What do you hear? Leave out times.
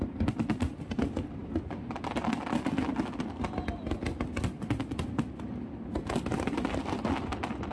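Large fireworks display: a dense, unbroken barrage of aerial shell bursts, with crackling growing stronger in the latter part.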